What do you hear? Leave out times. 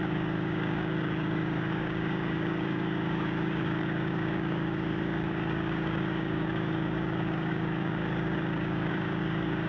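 Motorcycle engine and exhaust running at a steady cruise, its pitch holding nearly constant, under a continuous rush of wind over the microphone.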